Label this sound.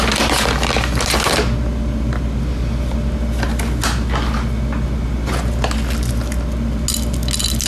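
food preparation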